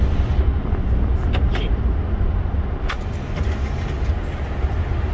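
Boeing 747 flight-deck noise during the landing rollout: a steady low rumble with rushing air and wheel noise as the airliner rolls down the runway. A few short clicks come about one and a half and three seconds in.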